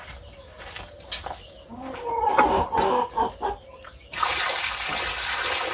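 Hens clucking, then water poured from a bucket into a chickens' drinker. The steady splashing pour starts about four seconds in and is the loudest sound.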